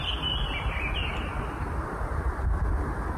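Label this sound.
train horn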